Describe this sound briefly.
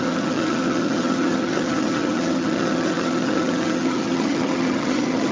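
Outboard motorboat engines running steadily at cruising speed, with the rush of water from the wake.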